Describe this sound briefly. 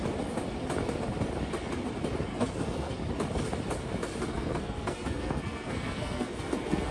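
Passenger train coaches running at speed, a steady rumble with wheels clattering on the rails, heard from an open window of a moving coach.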